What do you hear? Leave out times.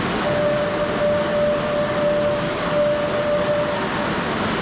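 Metro train standing at an underground station platform, its equipment giving a loud, steady hum and rush.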